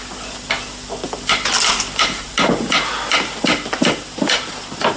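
A steady series of sharp, hard knocks, about two and a half a second, starting faintly and getting louder from about one and a half seconds in.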